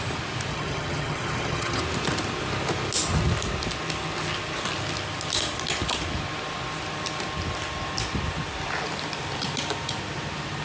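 Disposable gloves being changed: scattered small clicks and snaps of handling, a few close together about halfway through and again near the end, over a low steady hum.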